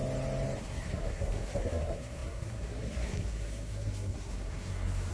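Porsche 911 (992) Carrera 4S's twin-turbo flat-six and exhaust running steadily under light throttle, heard from the cabin with the roof down. Its pitch steps lower a couple of times, and it grows louder near the end.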